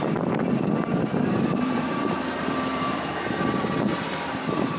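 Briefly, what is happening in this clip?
Steady engine drone of street traffic or a passing aircraft, with a faint high whine running through it and a few light clicks.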